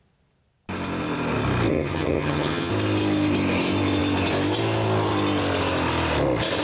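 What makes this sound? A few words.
ATV engine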